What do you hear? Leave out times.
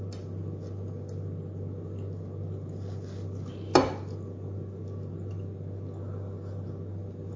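A few sharp knocks and clinks of a plate and cutlery.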